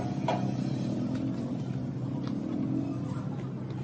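A metal blade strikes a lead-acid battery plate pack twice near the start, two sharp knocks. Behind them and after them a steady low engine drone keeps running.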